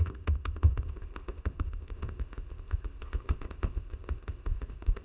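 A fast, irregular run of clicks and taps, several a second, each with a dull thump beneath it.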